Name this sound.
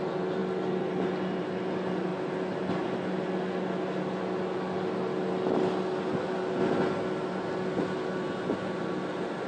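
boat engine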